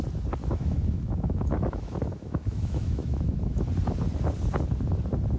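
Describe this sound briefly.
Strong wind buffeting the microphone on the deck of a sailboat under way, a heavy fluctuating rumble.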